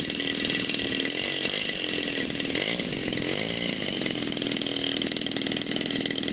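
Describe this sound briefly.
The 50cc CRRC Pro GF50i two-stroke gasoline engine of an RC Yak-54 model aircraft, running.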